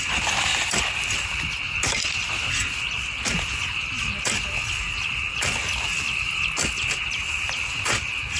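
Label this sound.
hoe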